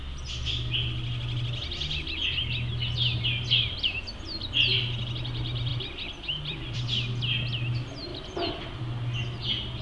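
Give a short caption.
Acorn woodpecker calling: bursts of rapidly repeated notes, given again and again with short gaps.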